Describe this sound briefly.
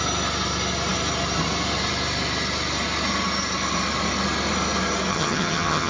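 An engine idling steadily.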